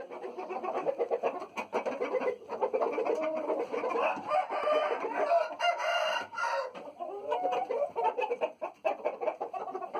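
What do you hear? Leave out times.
Many chickens clucking and young roosters crowing, their calls overlapping in a continuous loud din, with a few longer crows standing out.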